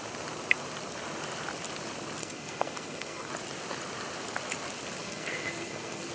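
Falling snow pattering on dry leaves and branches: a steady soft hiss with scattered light ticks and one sharper click about half a second in. A faint steady hum joins about five and a half seconds in.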